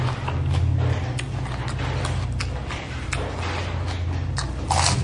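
Close-miked eating sounds: wet mouth clicks and chewing, with a louder crunch about four and a half seconds in as raw cucumber is bitten, over a steady low hum.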